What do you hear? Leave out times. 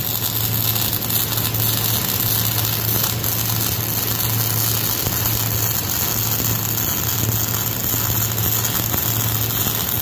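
Wire-feed welding arc running in one long continuous weld on heavy steel plate, steady, with a low hum underneath.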